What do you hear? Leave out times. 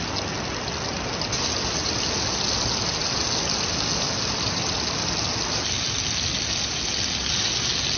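Stream water rushing over rocks, a steady gushing noise.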